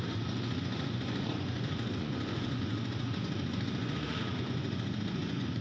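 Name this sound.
motorcycle engine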